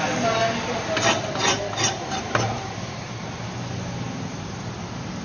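A long knife cutting shark meat on a wooden chopping block: five or so quick, sharp strokes about a second to two and a half seconds in, over a steady low background hum.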